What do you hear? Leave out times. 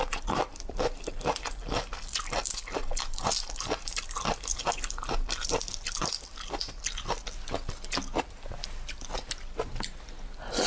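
Close-miked eating: crunching and wet chewing, with the crackle of large red prawn shells being pulled apart by hand.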